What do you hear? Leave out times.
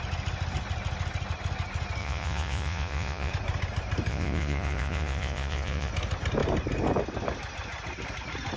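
Indian Springfield's Thunder Stroke 111 air-cooled V-twin engine running at idle with a low, lumpy beat.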